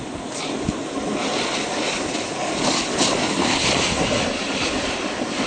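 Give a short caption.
Wind rumbling on the microphone of a camera moving downhill, over the steady scraping hiss of riding on packed snow, with a few sharper edge scrapes.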